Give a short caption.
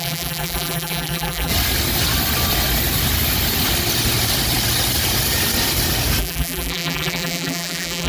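Steady outdoor background noise with a low rumble.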